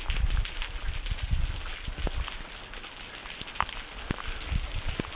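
Spring water showering down from an overhanging rock cliff as a steady patter of falling drops, with many separate drop splashes on the rock.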